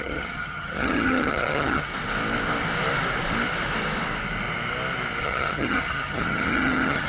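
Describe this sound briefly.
Motocross dirt bike engine running hard as the bike is ridden around a dirt track, its pitch rising and falling with the throttle.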